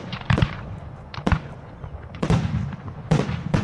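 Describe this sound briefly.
Aerial fireworks shells launching and bursting in a professional display.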